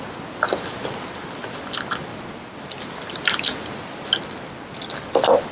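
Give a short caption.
Scattered small clicks, taps and plastic crinkling from handling hardware: the Logitech Swytch extender on its plastic under-table mount and small parts in clear plastic bags on a wooden desk.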